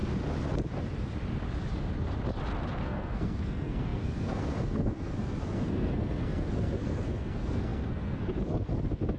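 Wind buffeting the microphone of a camera worn by a skier going downhill at speed, with skis hissing and scraping over groomed snow. A loud, steady rush, easing briefly near the end.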